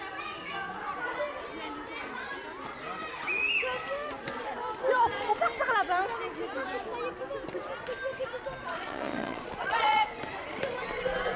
Hautepierre, Strasbourg, France - EcoleGaletHautepierre
à la sortie des cours . c'est le week-end !